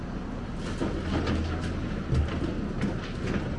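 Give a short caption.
Hyundai crawler excavator's diesel engine running, its hum strengthening and easing as the machine works.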